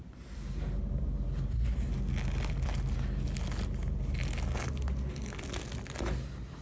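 A crusty ciabatta loaf being torn apart by hand: the thin crust crackles and rustles as the airy crumb pulls apart, with a sharp crack near the end.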